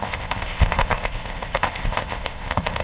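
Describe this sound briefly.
Camera mounted on a running dog's back, jostling: irregular knocks and rattles of the mount and collar, with dry grass and stalks swishing against it, a few sharp, louder knocks standing out.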